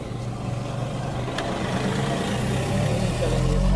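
A motor vehicle's engine running on the road, faint at first and growing gradually louder toward the end.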